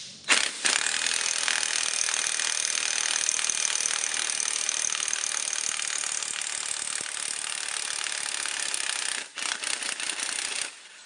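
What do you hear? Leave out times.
Cordless impact wrench hammering as it drives the forcing screw of a harmonic balancer puller, pulling the press-fit balancer off an LS3 crankshaft.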